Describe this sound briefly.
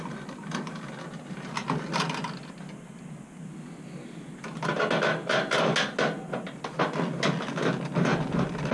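Ballast leads being joined with twist-on wire nuts: scattered clicks and rattles of wire handling.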